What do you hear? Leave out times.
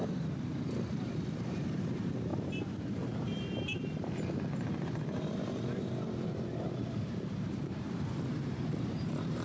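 Many motorcycle and scooter engines running and revving together as a big pack of bikes moves off slowly, their pitches rising and falling over one another.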